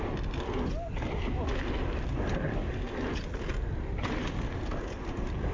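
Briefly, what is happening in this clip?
Wind buffeting a helmet-mounted camera microphone as a mountain bike rolls fast down a dirt trail, with tyre crunch and small rattles from the bike.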